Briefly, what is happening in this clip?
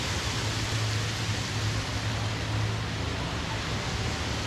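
Steady rushing of an indoor waterfall running over artificial rockwork, with a low steady hum underneath.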